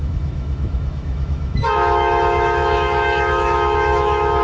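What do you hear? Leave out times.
Norfolk Southern diesel road locomotive sounding its multi-note air horn as it approaches, in a series of long blasts broken by a couple of short ones, the last blasts loudest as it draws near. The diesel engine rumbles low underneath throughout.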